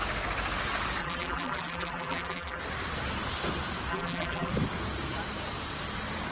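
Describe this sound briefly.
Road traffic noise.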